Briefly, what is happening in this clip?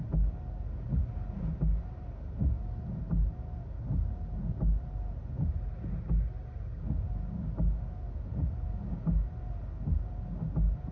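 Car windshield wipers sweeping steadily, heard from inside the car.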